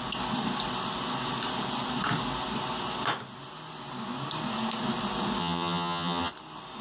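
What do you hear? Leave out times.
Scattered light clicks and taps of plastic parts and a metal screw being handled and worked with a screwdriver, over a steady background hiss.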